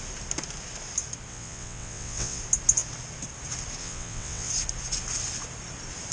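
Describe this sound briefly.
Scattered light clicks and a brief rustle from feeder fishing tackle being handled as the rod is picked up, over a low steady rumble.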